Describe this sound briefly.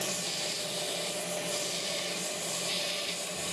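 Belt grinder running steadily, its abrasive belt sanding a scabbard piece held against it over the contact wheel: a continuous grinding hiss with a faint machine hum.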